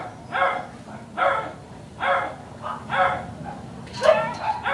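Small dog barking over and over, a short bark a little more often than once a second.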